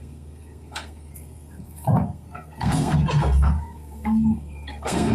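Excavator engine running, with clinks and knocks of the steel bucket against a metal fuel drum as the bucket tips it; the knocks and louder bursts start about one and a half seconds in.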